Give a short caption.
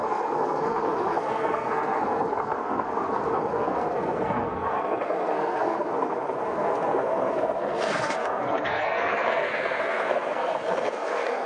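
Skateboard wheels rolling over asphalt at speed, a steady grinding rumble, with a few brief hissing scrapes.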